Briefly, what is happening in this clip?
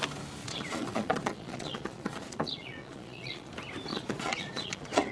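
Birds chirping in short falling calls, over small clicks and knocks from wire connectors and terminals being handled.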